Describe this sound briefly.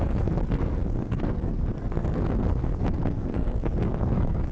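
Heavy wind buffeting the microphone of a camera on a moving motorcycle at road speed, a loud, steady low rumble that covers the bike's own running noise.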